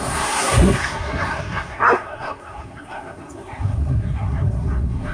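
Dogs barking at a drone hovering low overhead, with two loud barks about a half and one and a half seconds in.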